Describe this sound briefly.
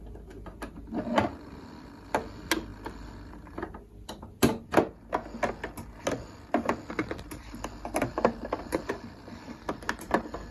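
A 1970s Casdon toy washing machine running its rinse.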